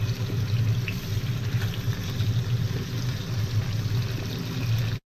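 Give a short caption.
Tuna steaks sizzling in hot oil in a frying pan, a steady hiss over a steady low hum.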